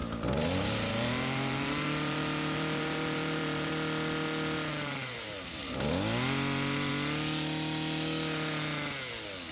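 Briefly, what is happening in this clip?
Echo 24cc two-stroke brush cutter engine idling.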